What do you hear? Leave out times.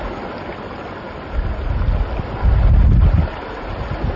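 A mountain waterfall running as a shallow cascade over rock slabs: a steady, even rush of water.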